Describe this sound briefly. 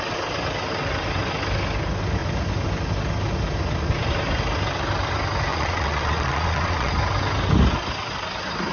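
Scania G490 tipper's diesel engine idling steadily, a low continuous rumble.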